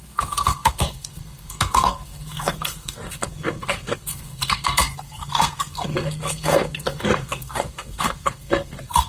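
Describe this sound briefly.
Close-miked biting and chewing of a wet block of chalk: dense, irregular crunches and crackles with soft wet mouth sounds, over a steady low hum.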